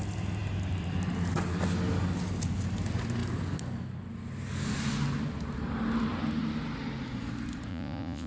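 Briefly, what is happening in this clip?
A low, steady motor-vehicle engine hum that drifts slightly in pitch.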